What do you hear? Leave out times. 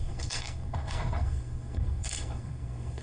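Hand disassembly of a plastic membrane keyboard: scattered light clicks and taps of a small screwdriver and plastic case parts as screws are worked out, over a steady low hum.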